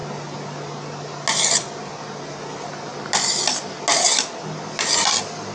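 Tableware clinking and scraping: about five sharp clinks, each followed by a short scrape, as grated raw mango is scraped off a plate into a glass bowl.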